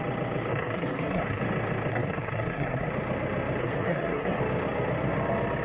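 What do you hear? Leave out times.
Case IH tractor's diesel engine just started and running at idle.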